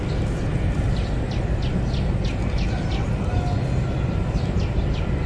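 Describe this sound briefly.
Outdoor backyard ambience: chickens calling from a coop.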